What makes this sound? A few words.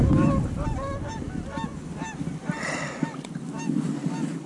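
goose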